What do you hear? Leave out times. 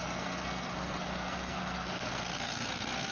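Hydraulic excavator's diesel engine running steadily as the machine works in deep mud while bogged down.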